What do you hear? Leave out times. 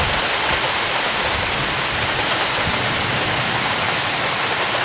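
Downpour of rain falling steadily.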